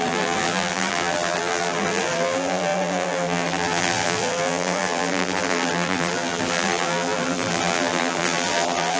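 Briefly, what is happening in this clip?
Several demolition derby cars' engines revving at once, their pitches rising and falling and overlapping over a constant loud din.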